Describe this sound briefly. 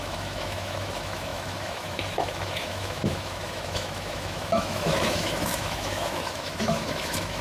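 Chicken and vegetables sizzling softly in a pot, with a few light clicks and taps.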